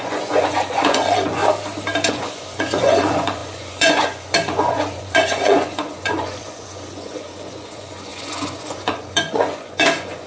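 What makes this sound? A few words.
stirring spoon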